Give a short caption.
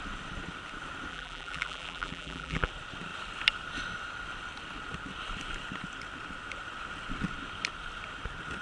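Steady rush of fast-flowing river water through riffles.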